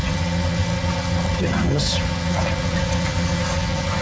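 Steady electrical mains hum in the sound system, a low, even buzz under otherwise quiet room tone.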